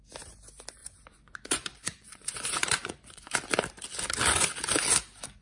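A paper mailing envelope being torn open by hand: a run of ripping and crinkling paper that grows loudest about three and a half to four and a half seconds in.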